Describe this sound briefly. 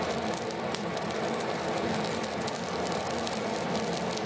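Coal forge fire burning hard with a steady rush and constant crackling, heating drawn tombac wire to anneal it between passes through the draw plate.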